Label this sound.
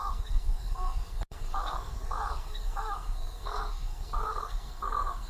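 bird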